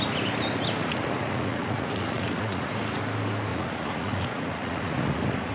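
Off-highway vehicle engine running steadily nearby, a low even hum, while small birds chirp, with a short falling run of high notes about four and a half seconds in.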